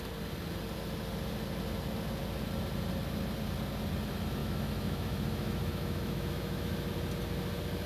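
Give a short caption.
Iveco Crossway bus engine running steadily.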